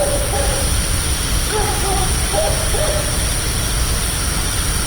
新龍路599號, Xinlong Rd., Xinpu Township - Dog sounds
early morning, Dog sounds, Frogs, Insects, stream, Binaural recordings, Sony PCM D100+ Soundman OKM II
Xinpu Township, Hsinchu County, Taiwan